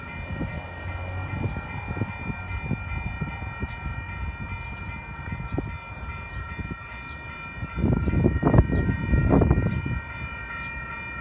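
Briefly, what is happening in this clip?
Railroad grade-crossing warning bells ringing without a break, a steady high ringing of several tones, signalling an approaching train.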